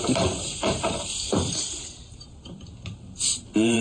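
Short vocal sounds from a man in the first second and a half, then small clicks and a brief crackle near the end as the screw cap of a small glass minibar bottle is twisted open.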